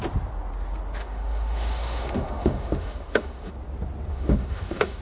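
Scattered clicks and knocks as the hood latch at the front of a crash-damaged BMW 7 Series is worked by hand, over a low rumble.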